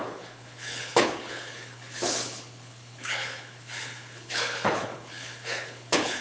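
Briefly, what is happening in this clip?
A person doing burpees on a concrete floor: repeated thuds as hands and body hit the floor.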